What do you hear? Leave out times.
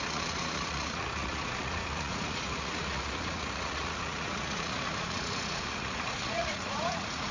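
Ward LaFrance heavy wrecker's engine idling steadily.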